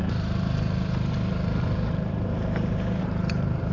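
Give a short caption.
Small outboard motor on a solo skiff running steadily at trolling speed, with water hissing along the hull.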